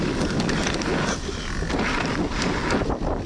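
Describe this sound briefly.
Mountain bike riding a dirt trail: wind buffeting the microphone over a rumble of tyres on dirt, with small clicks and rattles from the bike.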